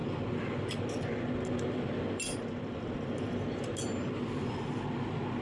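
Light metallic clinks of miniature stainless-steel toy spoons being handled and set down on a concrete floor: a handful of small, sharp clicks, the loudest near the end, over a steady low hum.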